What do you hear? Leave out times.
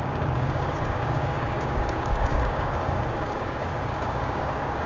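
Street ambience: a steady low rumble of vehicle engines with a faint, steady high hum over it.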